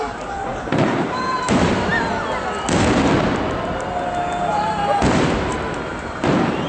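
Aerial fireworks shells bursting overhead in a public fireworks salute, about six deep booms spread over the eight seconds, the loudest a little past the middle.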